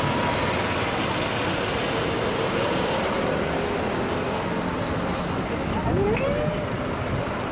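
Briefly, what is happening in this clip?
Busy city street traffic heard from the open top deck of a bus: cars, a truck and a city bus running close by in a steady mix of engine and tyre noise.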